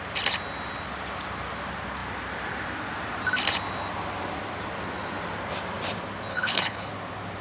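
A stills camera's shutter firing in short bursts of clicks about every three seconds, three times. The second and third bursts each come just after a short double beep, the sound of a self-timer counting down before each burst. A steady hiss lies underneath.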